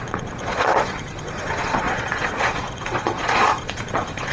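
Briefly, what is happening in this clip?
Small plastic blind-bag packets being pulled open and handled: crinkling and rustling.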